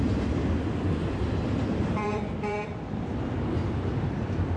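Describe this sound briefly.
Double-stack intermodal container cars rolling past at speed: steady noise of steel wheels on the rails with a regular clickety-clack.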